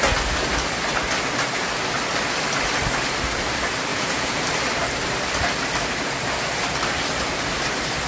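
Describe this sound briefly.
Steady rain falling on flat concrete rooftops, an even hiss with scattered sharper drops.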